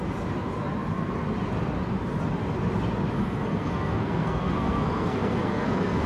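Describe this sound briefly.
Eurotram tram running on rails.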